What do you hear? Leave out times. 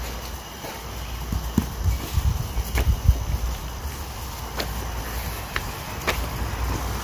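Bagged comic books rustling and clicking in their plastic sleeves as a stack is leafed through by hand.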